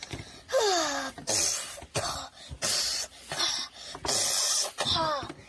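A person's voice acting out a doll straining to poop: two short moans that fall in pitch, with three breathy, forceful pushes of breath between them, the loudest a little past the middle.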